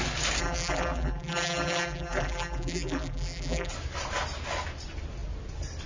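Plastic packaging and cloth rustling in several short spells as clothes are handled and unwrapped.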